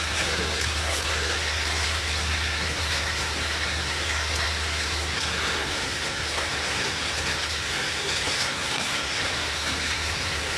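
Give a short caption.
Steady rain falling, an even hiss with scattered faint clicks and a steady low hum underneath.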